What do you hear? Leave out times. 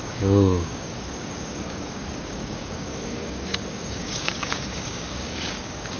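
A steady, high-pitched chorus of insects calling without a break.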